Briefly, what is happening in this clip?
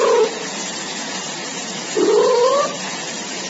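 Long-haired cat giving three drawn-out warning yowls while guarding her ball from a reaching hand, the first two held level and the last one rising in pitch.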